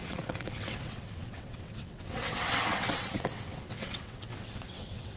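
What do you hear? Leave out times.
Hands squeezing a wet cleaning-powder paste.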